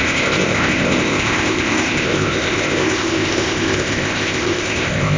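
ACE mobile crane's diesel engine running steadily while it lowers a slung stone slab, its note shifting about four and a half seconds in.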